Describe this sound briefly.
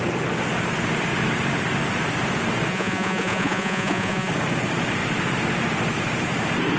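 Compost chopper running steadily as it shreds compost.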